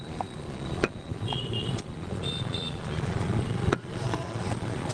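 Butcher's cleaver chopping goat meat on a wooden log block: five sharp chops roughly a second apart. Steady street traffic noise runs underneath, with a couple of brief vehicle horn toots.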